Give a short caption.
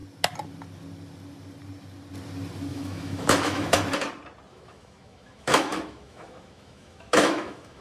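An electric motor hums steadily.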